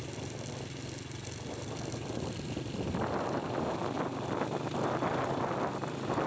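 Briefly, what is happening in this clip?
Vehicle engine humming steadily while driving.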